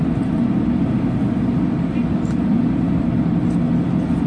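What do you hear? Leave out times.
Steady low rumble of background noise, even throughout, with a few faint clicks.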